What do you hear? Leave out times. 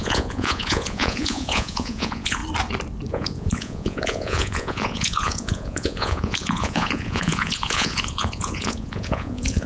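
Close-miked eating sounds: steady chewing and wet mouth clicks, with several louder slurps of soup and noodles.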